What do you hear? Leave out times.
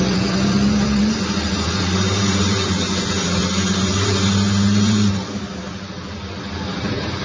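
Cummins ISBe 6.7 inline-six turbodiesel of a rear-engined Agrale MT17.0 LE city bus, heard from on board, running under load.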